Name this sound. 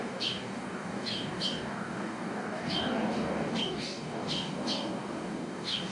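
bird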